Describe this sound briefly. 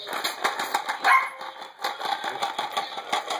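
Border Collie puppies yipping and whining, over a busy run of irregular clicking and rustling.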